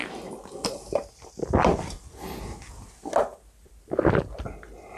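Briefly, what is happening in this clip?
Close-miked gulping and swallowing of cola drunk from a can, a string of separate wet gulps and mouth sounds.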